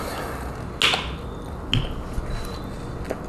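Plastic water bottle handled and its screw cap opened: two sharp clicks about a second apart, the first the louder, over quiet room noise.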